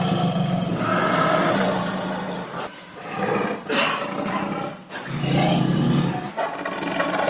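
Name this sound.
animal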